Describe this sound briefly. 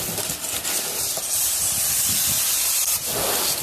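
Hand-held duct-panel cutter dragged through a foil-faced pre-insulated foam sandwich panel: a long scratchy hiss of the blade slicing foil and foam, in several long strokes with short pauses between them.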